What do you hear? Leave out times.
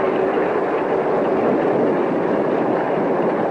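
Steady drone of the Supermarine Stranraer flying boat's twin Wright Cyclone radial engines, muffled and thin on an old film soundtrack.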